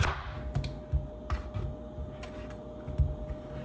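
Kitchen knife cutting peeled pumpkin on a plastic cutting board: one sharp knock against the board near the start, then a handful of lighter taps and knocks, over a faint steady hum.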